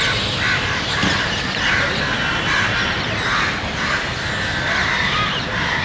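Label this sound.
bird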